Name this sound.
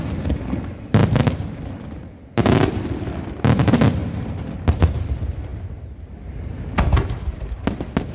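fireworks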